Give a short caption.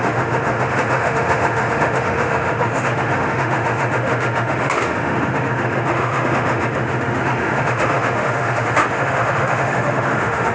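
Yamaha BR 250 Bravo snowmobile's two-stroke engine idling steadily.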